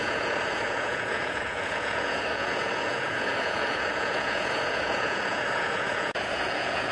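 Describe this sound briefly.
Svea 123 white-gas camp stove burner running under a pot of water with a steady hiss.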